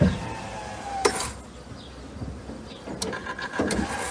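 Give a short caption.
Electric fuel pump whining as the ignition key is cycled to prime the fuel system.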